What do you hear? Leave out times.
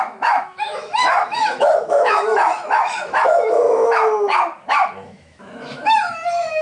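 Bluetick hound howling, long drawn-out pitched howls that slide and sink in pitch, mixed with many short sharp barks and yips.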